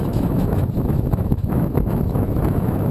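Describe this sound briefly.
A horse team pulling a racing wagon, with hooves clip-clopping over a steady low rumble and rattle from the wagon. It is heard close up from a microphone mounted on the wagon.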